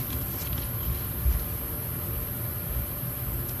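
Fingers pressing and rubbing a sticker onto a paper planner page, giving a few faint taps and scratchy paper sounds over a steady low rumble.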